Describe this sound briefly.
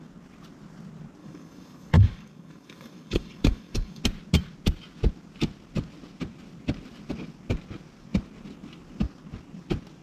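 A single loud knock.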